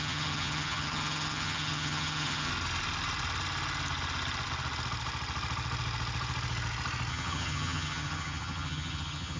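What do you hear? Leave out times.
Bajaj Boxer 150's single-cylinder four-stroke engine idling steadily while the carburettor's air screw is turned to set the idle.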